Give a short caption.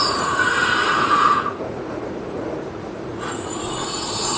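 A girl blowing out three long breaths through her open mouth, heard through a smartphone's speaker.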